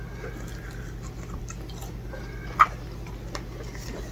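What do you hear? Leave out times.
A person biting into and chewing a soft donut, faint and close.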